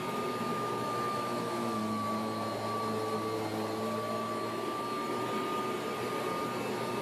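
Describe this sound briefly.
1981 Kirby Heritage 1 upright vacuum cleaner running while pushed back and forth over carpet: a steady motor noise with a high whine that wavers slightly in pitch.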